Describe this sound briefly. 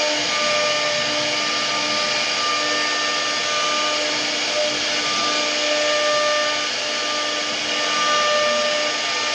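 CNC router spindle milling a decorative relief into wood: a steady whine over continuous cutting noise, with a pitched hum that swells and fades as the bit's load changes.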